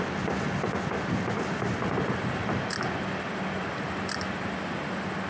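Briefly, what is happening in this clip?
Fireworks display heard from a distance.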